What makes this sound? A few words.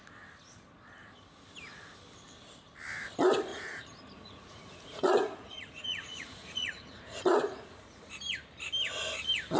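dog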